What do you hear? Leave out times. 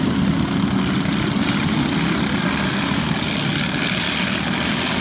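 Several riding lawn mower engines running at once, a steady, unbroken engine noise.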